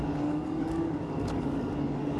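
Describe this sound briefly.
Chevrolet Cavalier's engine and road noise heard inside the cabin while driving.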